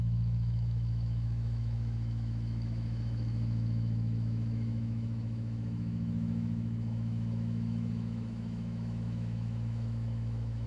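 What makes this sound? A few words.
boat engine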